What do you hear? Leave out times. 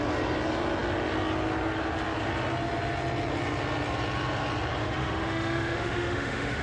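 Racing motorcycle engines running steadily together, several pitches gliding slowly up and down.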